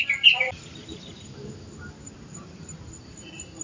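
A bird calling in a fast run of high chirps, about four a second, that stops about half a second in; after that only faint background remains.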